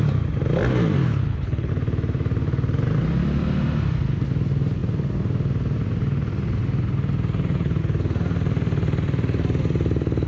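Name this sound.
dirt bike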